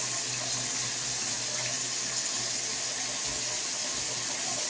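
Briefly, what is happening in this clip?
Bathroom sink tap running steadily while a freshly shaved face is rinsed.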